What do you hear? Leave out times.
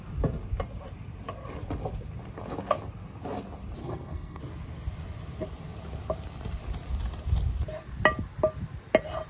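Metal frying pan and spoon scraping and knocking against a metal mixing bowl while fried onions are tipped onto mashed potato.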